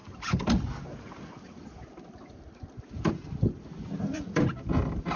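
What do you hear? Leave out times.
Lake water lapping and slapping against a small boat's hull, with three sharp knocks.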